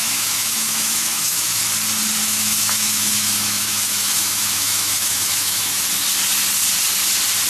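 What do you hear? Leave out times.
Beef entrecôte steaks sizzling steadily on a hot steel fire plate (plancha) over a wood fire as they are turned over with tongs. A faint low hum runs underneath.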